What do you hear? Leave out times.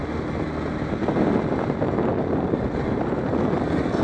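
ATV engine running as the quad drives over a rough dirt trail, its engine note stepping up and down with the throttle.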